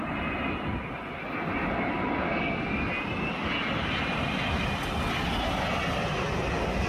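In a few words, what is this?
jet airliner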